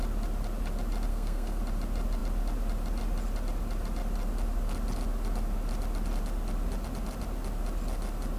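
A car's engine idling while the car stands still, heard from inside the cabin as a steady low hum, with a fast, regular light ticking over it.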